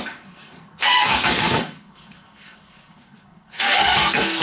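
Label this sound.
power drill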